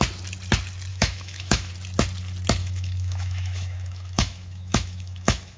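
Hatchet chopping into the trunk of a small cedar tree: sharp, evenly paced strikes about two a second, six of them, a pause of over a second, then three more.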